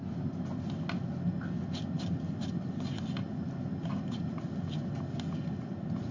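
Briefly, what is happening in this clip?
Red silicone spatula scraping and tapping a non-stick frying pan while mashing and stirring potatoes: irregular clicks and scrapes over a steady low hum.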